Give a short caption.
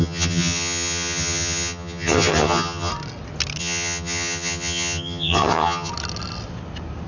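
Spray-paint art being worked by hand: a card mask and tools handled against the painting surface with a string of clicks, clinks and scrapes.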